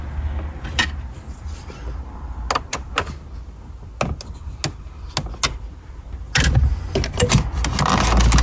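Screwdriver undoing a screw in a car dashboard, giving scattered small clicks, then the plastic dashboard air vent of a MINI F56 being levered out of its hole. This makes a louder, busier run of plastic clicks and knocks from about six seconds in.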